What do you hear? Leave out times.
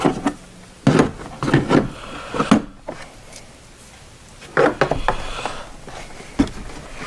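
Metal brake caliper wind-back adapters and tools clattering and knocking against each other and the hard plastic case as they are lifted and set back in its tray. The knocks come irregularly, in clusters, with quieter handling between.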